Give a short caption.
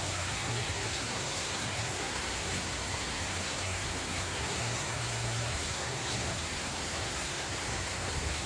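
Heavy rain pouring steadily onto pavement and lawns: a constant, even hiss.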